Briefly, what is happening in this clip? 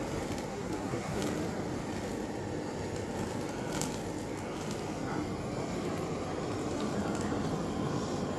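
Handheld butane blowtorch burning steadily as its flame sears mackerel.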